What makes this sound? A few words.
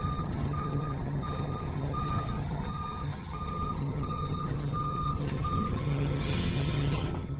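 concrete truck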